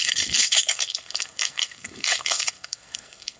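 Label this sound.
card pack wrapper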